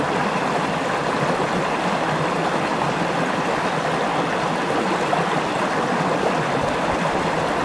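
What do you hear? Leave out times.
Creek water rushing and splashing over a low cascade of rocks, a steady, unbroken rush.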